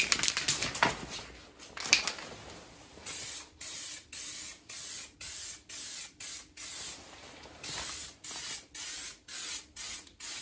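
Aerosol can of grey primer spraying in short hissing bursts through a wide-spray nozzle, about two a second, with a short pause midway. The bursts are preceded by a couple of seconds of rattling clicks.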